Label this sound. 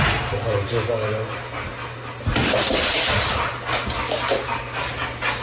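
dog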